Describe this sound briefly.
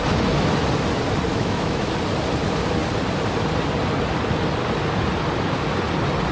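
Small cascades of water rushing and splashing over boulders into a river, a steady, even sound of moving water.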